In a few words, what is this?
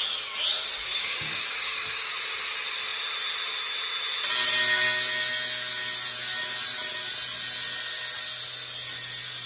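angle grinder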